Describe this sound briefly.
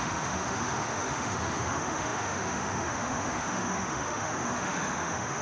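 Steady chorus of insects, one unbroken high-pitched buzzing tone over a soft background hiss.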